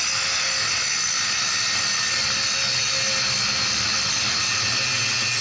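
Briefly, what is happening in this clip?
Handheld angle grinder running steadily under load, its disc grinding through a steel weld.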